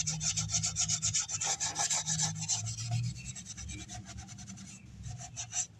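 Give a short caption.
A pad rubbing over the surface of a carved fish by hand.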